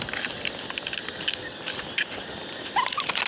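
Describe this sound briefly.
Wooden hive frames and a metal hive tool clicking and knocking against the wooden hive box as frames are pried loose and shifted, in irregular sharp clicks throughout.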